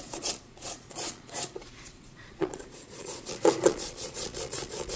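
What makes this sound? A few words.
toothbrush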